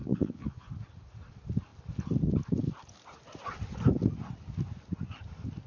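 Two dogs, a vizsla and a lurcher, making low play-growls in irregular bursts as they chase and wrestle each other, loudest about four seconds in.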